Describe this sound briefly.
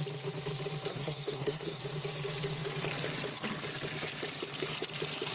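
YardBird chicken plucker running: its electric motor turns the rubber-fingered feather plate with a steady hum while water sprays and splashes inside the stainless steel tub.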